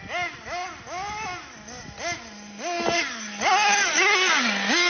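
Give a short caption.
Small nitro engine of a Team Associated MGT 4.6 RC monster truck revving hard and dropping back again and again as the throttle is blipped on and off, its high buzzing pitch rising and falling constantly.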